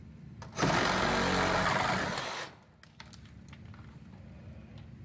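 Reciprocating saw with a metal-cutting blade running for about two seconds, slicing through the nails between a wall stud and the bottom plate; it starts about half a second in and stops abruptly with the cut through.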